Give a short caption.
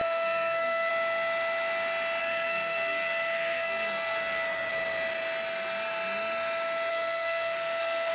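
Rotary tool serving as the spindle of a homemade CNC router, running at high speed with a steady high whine over grinding cutting noise as its bit mills an aluminium plate under water. Faint low tones rise and fall several times underneath as the machine's axes move.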